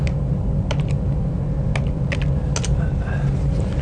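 Typing on a computer keyboard: about a dozen irregular key clicks as a Bible verse reference is entered into a search box, over a faint steady hum.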